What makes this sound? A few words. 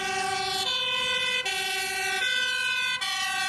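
siren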